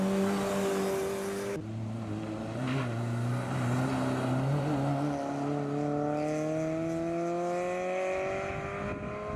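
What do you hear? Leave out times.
Honda Civic EG3 rally car's four-cylinder engine revving hard, its pitch climbing and dropping again and again as it is driven through the gears. The sound cuts abruptly from one pass to the next several times.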